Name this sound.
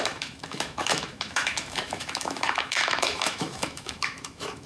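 food pouch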